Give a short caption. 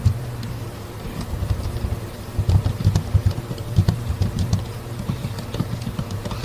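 Computer keyboard typing, faint, in quick runs of keystrokes with short pauses between, over a low steady hum.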